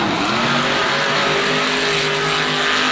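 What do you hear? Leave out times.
Monster truck's supercharged V8 engine revving, its pitch swinging up and down several times.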